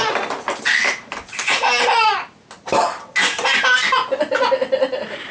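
A baby laughing hard in about four bursts of a second or so each.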